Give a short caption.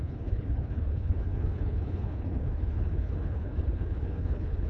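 Steady low rumble of wind on the microphone, with a constant even hiss above it.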